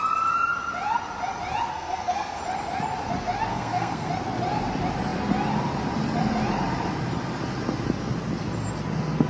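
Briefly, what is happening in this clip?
Police car siren.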